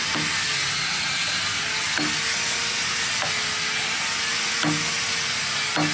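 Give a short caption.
Wood chisel cutting into a wooden rudder blank, pared by hand and struck with a claw hammer.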